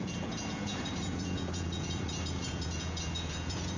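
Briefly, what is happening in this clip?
A procession of railway speeders, small gasoline track motor cars including a Fairmont, running by one after another on the rails, their engine drone swelling as each car passes. A rapid, even ringing, likely the crossing signal's bell, sounds over them.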